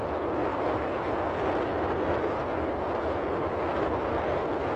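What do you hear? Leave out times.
Steady rushing air noise inside a car cabin, unchanging in level, typical of the car's ventilation fan blowing.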